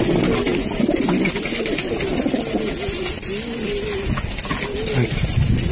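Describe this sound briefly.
Domestic fancy pigeons cooing, several low wavering coos overlapping through the loft.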